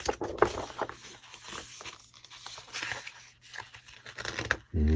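Paper pages of a large hardback book rustling, sliding and scratching under the hands as they are smoothed and turned, with a few light taps. Near the end comes a louder, short steady hum from a voice.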